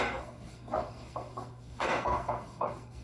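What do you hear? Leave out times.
A spoon knocking and scraping against a glass mixing bowl while margarine and sugar are creamed together by hand: about nine sharp, irregular knocks with softer stirring between them, over a faint steady hum.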